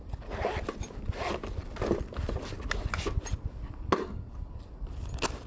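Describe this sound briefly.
Metal cookware and utensils being handled: irregular clinks and clatters as pieces are picked up and set down.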